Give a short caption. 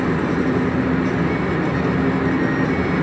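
Engine and road noise heard from inside a Ford's cabin while cruising at a steady speed, an even rumble with a faint engine hum.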